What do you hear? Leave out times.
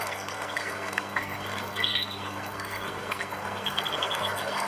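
7mm-scale model GWR 57xx pannier tank and its goods wagons running along garden track: a faint steady running sound with a few light wheel clicks. Birds chirp briefly now and then.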